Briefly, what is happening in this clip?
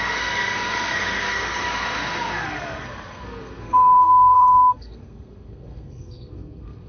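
Handheld electric leaf blower running with a steady whine.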